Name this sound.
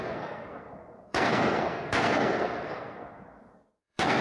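rifle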